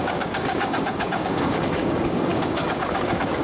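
Cagney miniature train running with its riders aboard: a steady rumble with rapid, even clicking of the wheels over the track, several clicks a second.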